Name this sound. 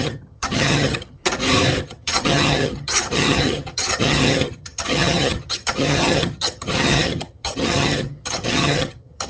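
chainsaw file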